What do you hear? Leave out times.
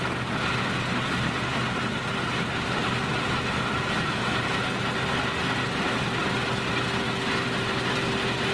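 Claas Lexion 760TT combine harvester running under load while cutting wheat: a steady engine hum with the noise of the header and threshing machinery.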